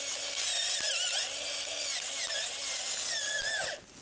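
Electric pepper mill grinding black peppercorns: a motor whine that wavers in pitch over a grinding hiss, with scattered sharp clicks, cutting off suddenly about four seconds in.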